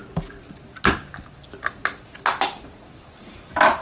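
A few light taps and knocks of craft supplies being handled and set down on a tabletop cutting mat, among them a plastic ribbon spool. The slightly longer knock comes near the end.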